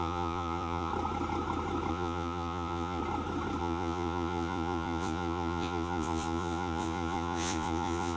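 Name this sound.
truck engine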